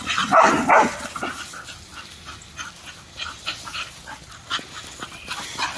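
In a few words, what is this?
dog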